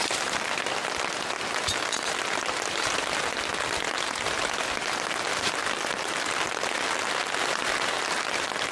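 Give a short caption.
Steady rain pattering on a nylon tarp: a dense, even crackle of many small drops with no let-up.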